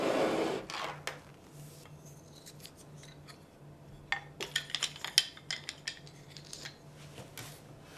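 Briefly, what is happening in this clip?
A cloth towel swishing as it is spread and smoothed over a wooden table.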